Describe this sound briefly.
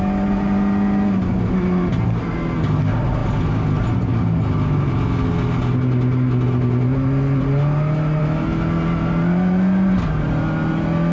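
Rally car engine heard from inside the cockpit, run hard at high revs through the gears. Its pitch holds high.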